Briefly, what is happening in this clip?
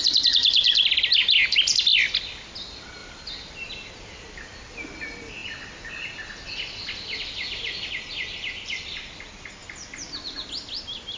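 Songbirds singing in repeated trilled phrases that fall in pitch.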